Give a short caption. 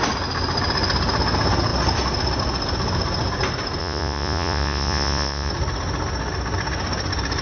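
Departing train rolling away, its steel wheels squealing in one steady high tone over a low rumble, with a few sharp metallic clanks.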